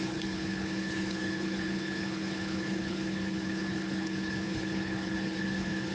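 Steady airliner cabin drone: an even rush with a low hum and a faint high whine.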